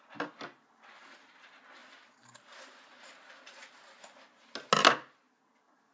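Fabric rustling as it is handled and cut with scissors, with a couple of clicks about half a second in and a louder knock about four and a half seconds in.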